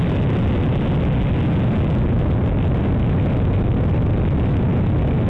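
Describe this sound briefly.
Honda CBR600 inline-four motorcycle riding at road speed, its engine drone blended with heavy wind noise on the bike-mounted camera's microphone, loud and steady throughout.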